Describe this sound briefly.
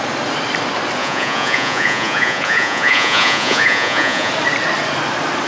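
Forest ambience.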